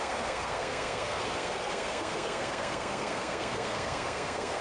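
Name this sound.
stream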